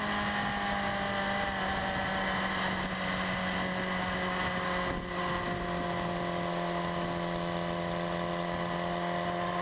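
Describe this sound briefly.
2015 BMW S1000RR's inline-four engine running at steady cruising revs.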